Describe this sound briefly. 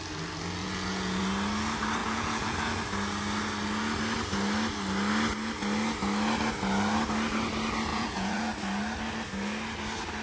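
Diesel engine of a Nissan Patrol with an M57 engine swap, revving hard while its tyres spin and churn through deep snow.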